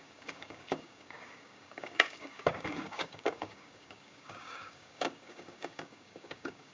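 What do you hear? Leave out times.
Plastic housing of an emergency LED light being pried apart with a flat-blade screwdriver: irregular clicks, taps and scrapes of the screwdriver blade on the plastic, with sharper cracks as the lens's retaining tabs snap.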